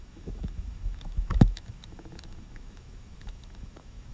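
Scattered light clicks and taps of small parts being handled, with one sharper knock about one and a half seconds in.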